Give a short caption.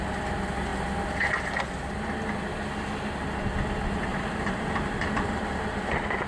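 Hyundai 220LC crawler excavator's diesel engine running steadily as it digs and swings a bucket of soil, with a few sharp knocks and clanks from the bucket.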